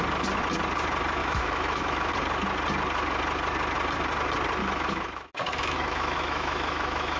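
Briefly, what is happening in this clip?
A small tractor engine running steadily with a fast ticking.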